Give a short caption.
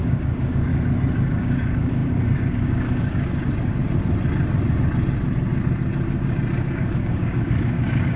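Diesel-electric locomotive engine running steadily at a low, even hum, with no change in pitch.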